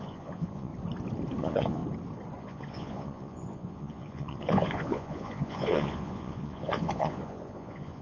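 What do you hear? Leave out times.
Water lapping against a small boat's hull over a low steady rumble, broken by irregular sharp knocks and clicks.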